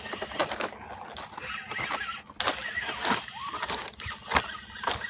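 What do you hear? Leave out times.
Handling noise from a spinning rod and reel while playing a hooked fish: irregular clicks and rattles, with a few short squeaky glides.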